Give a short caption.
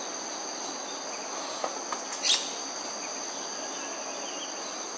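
Outdoor ambience.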